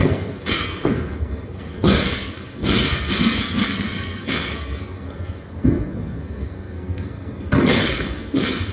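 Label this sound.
box jumps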